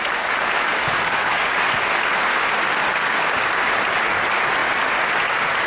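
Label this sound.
audience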